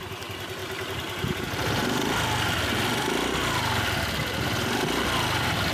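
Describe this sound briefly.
Honda Vario 150 scooter's single-cylinder engine idling.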